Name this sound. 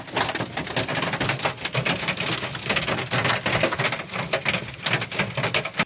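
hail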